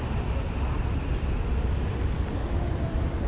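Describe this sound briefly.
323-series electric train running along an elevated viaduct overhead, giving a steady low rumble of wheels on rail.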